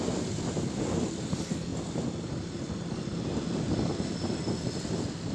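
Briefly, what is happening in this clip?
Steady rush of wind buffeting the microphone, mixed with engine and road noise from a moving motorcycle.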